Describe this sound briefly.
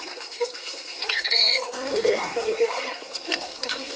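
Laundry being washed by hand: wet clothes scrubbed and handled in water, with irregular squeaks, rubbing and splashes.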